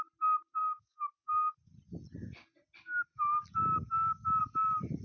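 A person whistling to call a pet peacock: two runs of about six short, even whistled notes, about three a second, with a pause between them. Wind buffets the microphone from about one and a half seconds in.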